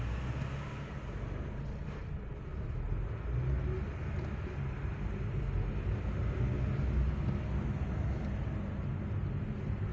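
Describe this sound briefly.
Car driving in city traffic, heard from inside the cabin: steady engine and road-noise rumble.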